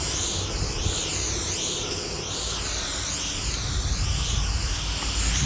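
Aerosol spray can of silver paint hissing without a break while a piece is filled in, the hiss sweeping up and down in pitch about every second. Underneath is a low rumble of wind on the microphone that grows toward the end.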